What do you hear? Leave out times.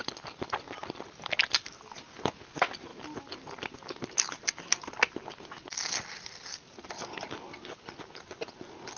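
Close-miked biting and chewing of a chocolate crispy cake with a cream filling: irregular crisp crunches and clicks over continuous soft, wet chewing.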